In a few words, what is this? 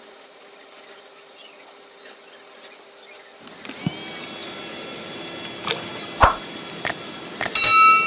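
electric motor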